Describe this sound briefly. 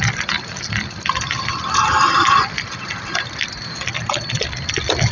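Small wheels rolling over a concrete sidewalk, with a steady clatter of rattling and jingling and irregular low bumps as the frame jolts along.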